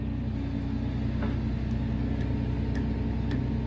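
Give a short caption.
An engine running steadily at an even speed, with scattered light clicks and knocks over it.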